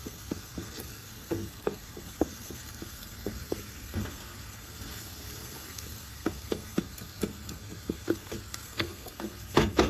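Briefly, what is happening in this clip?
Chopped onions with ginger and garlic sizzling in oil in a metal pan while a wooden spoon stirs them, scraping and knocking against the pan.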